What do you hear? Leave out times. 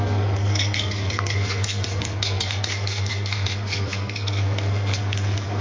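Two raw eggs being beaten with a utensil in a ceramic bowl.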